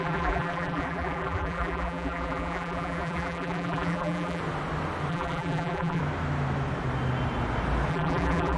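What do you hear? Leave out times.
Steady city traffic on a wet street, with tyres hissing and engines humming as a continuous wash that slowly swells and eases.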